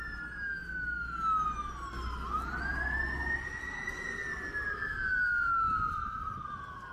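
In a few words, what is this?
siren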